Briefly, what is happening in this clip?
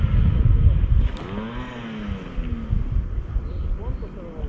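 A quick run of sharp clicks and taps as small fishing gear is handled at a plastic tackle box.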